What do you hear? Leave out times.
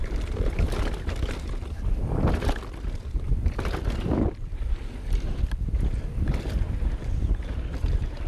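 Wind buffeting a GoPro action camera's microphone during a fast mountain-bike descent on a dirt trail, a steady low rumble. Over it, the Knolly Delirium full-suspension bike's tyres crunch and skid on dirt and its chain and frame clatter over bumps in frequent sharp knocks.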